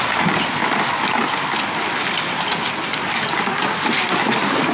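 Wood fire burning under a mesh grate, crackling with irregular sharp pops over a steady hiss.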